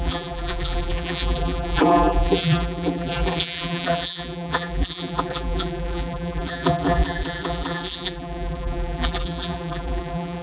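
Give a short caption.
A thin steel tool clicking and tapping against a Heli-Coil wire thread insert in an aluminum motorcycle engine case, working to snap off the insert's tang that did not break off. Irregular sharp metallic clicks come in quick clusters.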